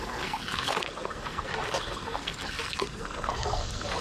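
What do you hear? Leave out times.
A double-bladed kayak paddle stroking through calm water: blades dipping and splashing, with drips and small sharp knocks.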